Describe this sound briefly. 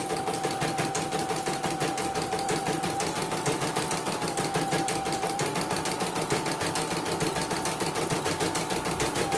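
CNY computerized embroidery machine stitching steadily.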